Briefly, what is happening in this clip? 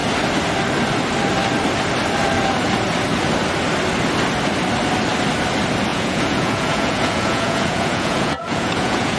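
Waterfall rushing steadily, a loud unbroken hiss of white water.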